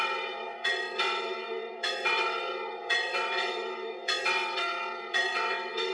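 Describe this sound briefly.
Three bronze church bells swinging together in a full peal: a 258 kg bell tuned about B-flat (Prešov foundry, 1925), a 112 kg bell about E and a 90 kg bell about E-flat.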